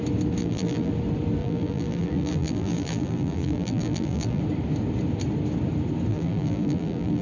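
Jet airliner cabin noise on approach: a steady loud rumble of the engines and rushing air heard inside the cabin, with a constant hum and scattered light clicks and rattles.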